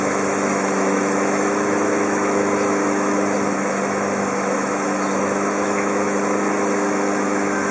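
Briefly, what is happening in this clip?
Honeybee swarm buzzing: a steady, even hum.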